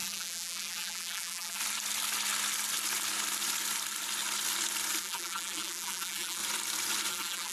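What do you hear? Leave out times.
Flood coolant stream from a Loc-Line nozzle pouring and splashing into a plastic bucket.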